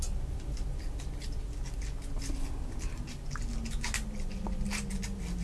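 Crushed ice in a tall plastic cup crackling and clicking as milk is poured over it, the crackles coming thicker in the second half.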